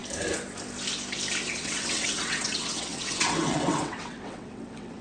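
Kitchen tap running as hands are rinsed under it, the water turned off about four seconds in.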